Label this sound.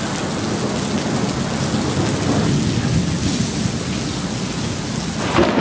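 thunderstorm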